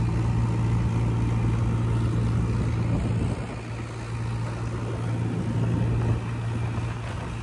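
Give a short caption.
Powertrac Euro 50 tractor's three-cylinder diesel engine running steadily at road speed, a constant low drone.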